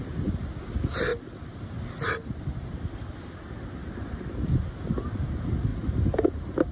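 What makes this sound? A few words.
aerosol spray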